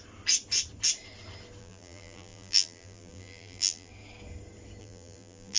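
Pet budgerigars chirping: short, sharp high-pitched calls, a quick run of four in the first second, then single chirps spaced out, and two close together at the end.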